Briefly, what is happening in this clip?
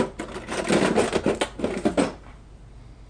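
Small metal hand tools clattering on a workbench as they are picked through and picked up.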